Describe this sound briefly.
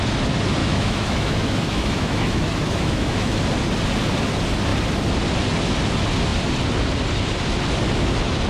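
John Deere 7720 Titan II combine's turbocharged six-cylinder diesel and threshing works running steadily while harvesting corn, a dense rushing roar mixed with wind on the microphone.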